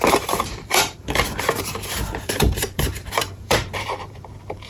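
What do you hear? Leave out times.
Scissors snipping through soft printed paper in a series of short cuts.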